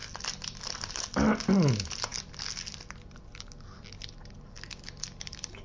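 Crinkling and crackling of a candy wrapper being pulled open, with a short vocal sound falling in pitch about one and a half seconds in. For the last few seconds there are only sparse soft clicks of chewing on a caramel-and-cookie candy.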